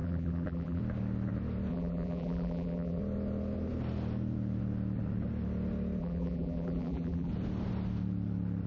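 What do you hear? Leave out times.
Yamaha MT-07's parallel-twin engine running through a MIVV Delta Race full exhaust while riding at a mostly steady pace.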